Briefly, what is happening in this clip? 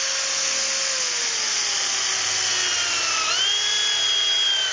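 Corded electric drill in a drilling stand running and boring a hole into an oak stool seat, its motor whine dropping and rising in pitch as the bit cuts.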